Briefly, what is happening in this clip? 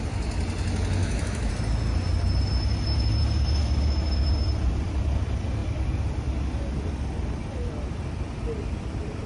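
Road traffic in a slow queue of cars, vans and a double-decker bus.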